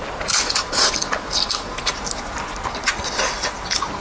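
A person slurping and chewing instant fire noodles, close to a lapel mic, in a string of short wet bursts; the loudest slurp comes about half a second in.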